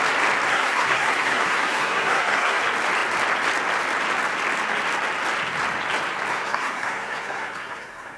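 Audience applauding, a dense steady clapping that dies away over the last two or three seconds.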